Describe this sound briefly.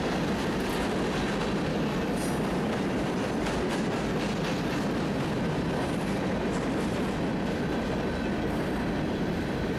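Union Pacific freight cars rolling past: a steady rumble and clatter of steel wheels on rail.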